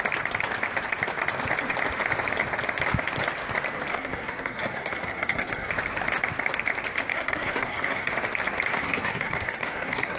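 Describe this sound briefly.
Audience applauding: a dense, continuous patter of many hands clapping that holds steady throughout.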